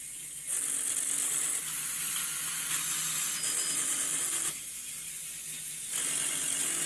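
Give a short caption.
Automated LEGO Mindstorms RCX loom weaving on mains power.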